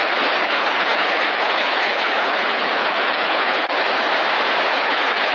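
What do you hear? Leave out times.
Ocean surf: a steady, even rushing of water with no separate wave crashes standing out.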